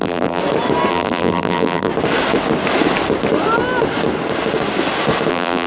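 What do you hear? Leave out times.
Aerial fireworks shells bursting overhead.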